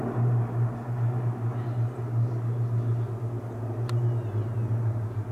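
Steady low drone of a formation of small aircraft flying overhead, with two brief clicks, one near the start and one about three and a half seconds in.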